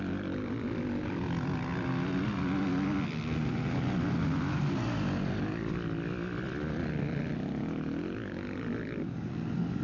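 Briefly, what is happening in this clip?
Several motocross bike engines revving hard as the bikes race past on a dirt track, their pitch rising and falling over and over as riders open and close the throttle and shift gears, with several engines overlapping.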